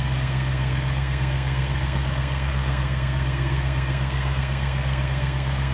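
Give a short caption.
Carbureted V8 engine of a 1977 Ford truck idling steadily with an even, low note.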